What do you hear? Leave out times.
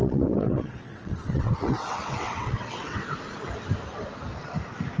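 Cars going by on a street, their tyre and engine noise swelling and fading as each passes.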